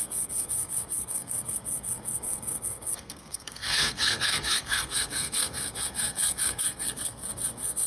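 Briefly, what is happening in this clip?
Hand file rasping back and forth across the rusty steel head of a claw hammer held in a bench vise, in quick even strokes.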